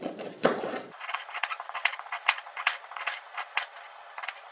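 Kitchen knife cutting through an onion on a plastic cutting board: a run of light, quick ticks as the blade slices down and taps the board, several a second.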